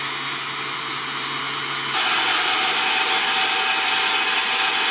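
Angle grinder grinding the edge of a steel sword blade, a steady grinding hiss over a low motor hum. About two seconds in, the sound changes abruptly to another machine cutting the steel, a steady hiss without the hum.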